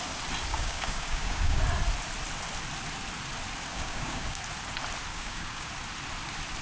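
Wind gusting on the microphone, with low rumbles about a half and one and a half seconds in, over a steady rain-like outdoor hiss and a few faint clicks.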